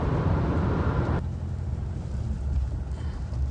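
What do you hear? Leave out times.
Car being driven, with a steady low road-and-engine rumble heard from inside the cabin.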